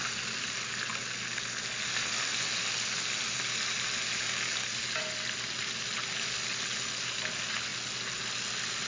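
Flour-dusted meatballs frying in hot olive oil in a cast-iron skillet, a steady, even sizzle. A few faint clinks come from metal slotted spoons as the meatballs are turned over.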